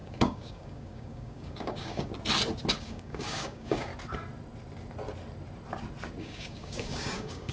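Hands handling medium-weight chipboard panels on a wooden table: scattered faint rustles of board being rubbed and pressed flat, with a few light taps.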